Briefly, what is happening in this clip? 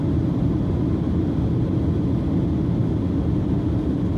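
Steady low cabin noise of a Boeing 737-800 in flight, the rush of airflow and the hum of its CFM56 engines heard inside the cabin at a window seat over the wing.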